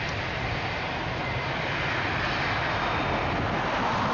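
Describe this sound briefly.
CFM56 turbofan engines of an Airbus A320 running at low power, a steady rushing noise with a high thin whine.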